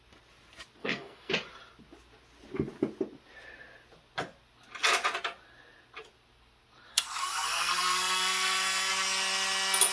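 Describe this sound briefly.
A few short knocks of handling.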